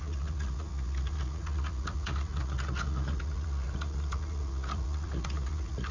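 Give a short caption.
Small metallic clicks and rattles of copper electrical wires and wire strippers being handled, over a steady low rumble.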